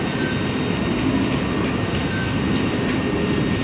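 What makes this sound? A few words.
fork on plate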